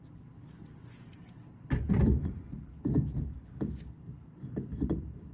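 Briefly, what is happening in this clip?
Rear brake rotor of a 1999 Subaru Impreza being slid onto the hub over the parking brake shoes: a few small clicks.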